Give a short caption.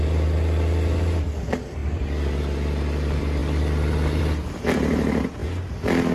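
Semi truck's diesel engine heard from inside the cab while driving.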